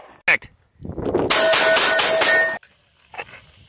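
A string of rapid pistol shots lasting about two seconds, with steel targets ringing as they are hit. A single sharp crack comes about half a second in.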